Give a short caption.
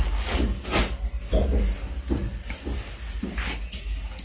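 Irregular rustles and small clicks of handling: tissues drawn from a box and plastic cupping cups being handled, over a steady low hum.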